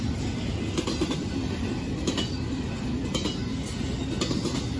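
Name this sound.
freight train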